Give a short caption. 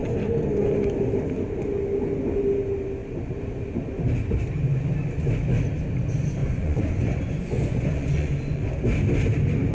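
Detroit People Mover automated train, a linear-induction-motor car on steel rails, running along its elevated guideway, heard from inside the car. There is a continuous wheel-and-rail rumble.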